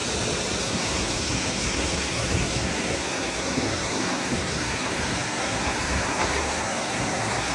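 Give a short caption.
Steady rushing of swimming-pool water.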